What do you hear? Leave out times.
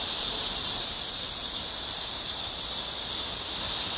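Steady, loud high-pitched hiss with a weaker low rumble beneath.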